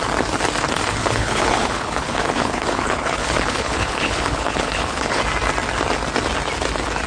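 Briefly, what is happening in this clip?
Heavy rain falling steadily, countless drops pattering on the fabric canopy of a fishing umbrella overhead and on the pond.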